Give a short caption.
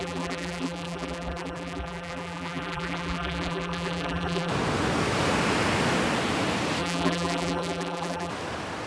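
Small waves breaking and washing up a pebble beach.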